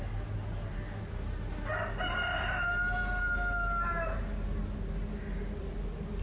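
A rooster crows once, starting about one and a half seconds in and holding for a little over two seconds.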